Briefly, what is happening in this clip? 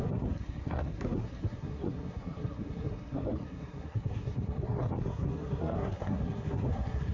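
Motorcycle engine running under way with wind buffeting the microphone.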